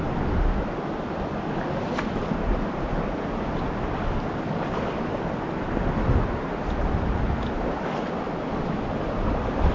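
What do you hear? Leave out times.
Mountain stream running: a steady wash of flowing water, with wind rumbling on the microphone underneath and a few faint clicks.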